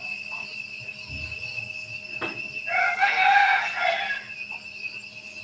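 A faint bird call, once, lasting about a second and a half a little past the middle, over quiet room noise with a thin steady high-pitched tone.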